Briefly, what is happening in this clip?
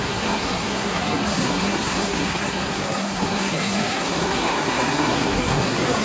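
CNC four-roll plate bending machine running with a steel plate in its rollers.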